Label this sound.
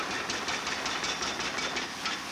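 demolition excavator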